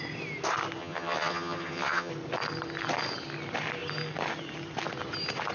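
Footsteps on a gravel path at an even walking pace, one step roughly every two-thirds of a second.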